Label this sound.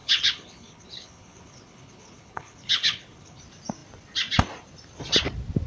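sparrow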